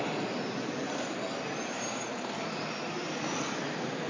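Small electric RC cars running on an indoor carpet track. Their motors give a faint, high whine over a steady, even noise.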